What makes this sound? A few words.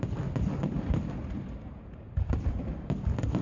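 fireworks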